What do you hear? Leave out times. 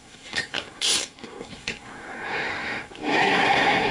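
Scattered clicks and scrapes as a Tannus airless bicycle tire is forced onto its rim with zip ties and a mounting tool.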